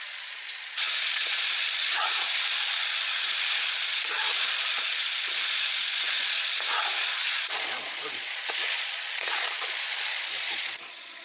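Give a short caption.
Chicken curry sizzling as it fries in oil in a pan, stirred with a spoon that scrapes the pan.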